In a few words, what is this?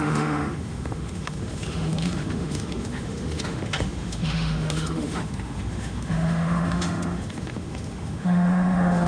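cat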